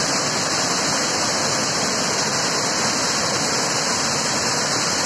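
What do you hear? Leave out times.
Waterfall pouring over rocks: a steady rushing of water that does not let up.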